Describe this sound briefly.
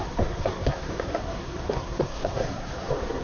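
Wooden rolling pin rolling out a stuffed paratha on a steel plate: irregular light taps and clicks as the pin works over the dough and knocks against the plate.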